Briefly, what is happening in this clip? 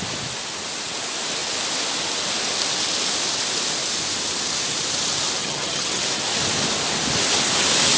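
Heavy sea surf breaking and churning against a rocky shore.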